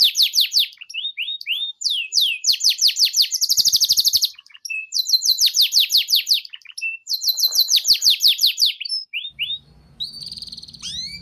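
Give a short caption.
Domestic canary singing.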